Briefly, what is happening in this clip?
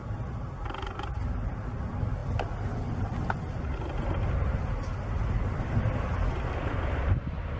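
Wind buffeting the microphone over the low rumble of a twin-engine jet airliner landing in a strong crosswind.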